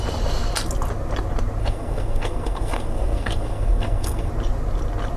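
Close-miked chewing of a date spread with salted butter and topped with almond, with scattered short wet mouth clicks.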